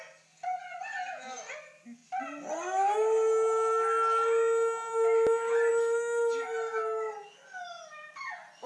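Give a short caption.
A dog howling.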